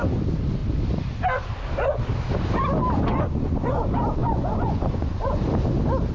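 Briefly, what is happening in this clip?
Hunting dog whining and yipping in a quick run of short high calls, worked up at a mink it has found hiding under a boulder. Heavy wind rumble on the microphone.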